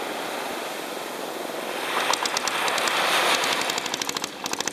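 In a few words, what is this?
waves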